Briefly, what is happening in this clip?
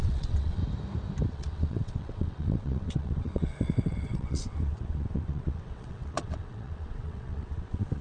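A car in motion heard from inside the cabin.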